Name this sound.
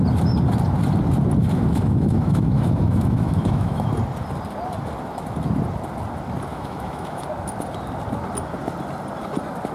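horse hooves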